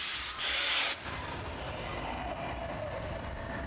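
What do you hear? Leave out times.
Ride vehicle rumbling along its track.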